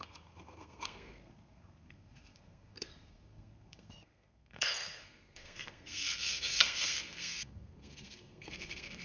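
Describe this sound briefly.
Hands handling a paper template and a thin metal fitting against a leather-covered scabbard: rubbing and paper rustling with scattered light clicks, and two louder stretches of rustling.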